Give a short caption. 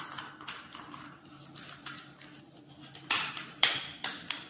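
Small plastic toy camera being opened by hand.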